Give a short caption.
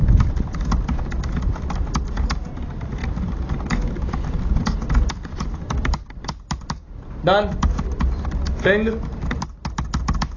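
Computer keyboard typing.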